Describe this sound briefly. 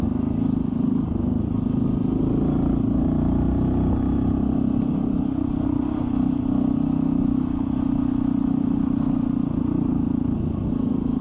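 Honda CT125's single-cylinder engine running steadily at trail-riding speed on a dirt track, its pitch drifting only a little, with clatter from the bike over the rough surface.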